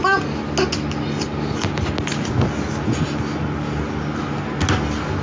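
A baby's short high-pitched babble at the start, then scattered light clicks and taps as the baby handles a laptop, pushing at its lid and keys, with one sharp click about one and a half seconds in and another near the end.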